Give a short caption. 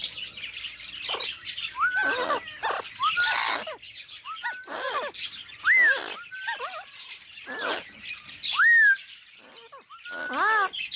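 Blue-fronted amazon parrots squawking and calling over a constant high twittering chatter of many birds.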